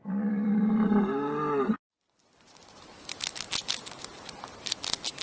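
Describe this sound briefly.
Highland cattle mooing.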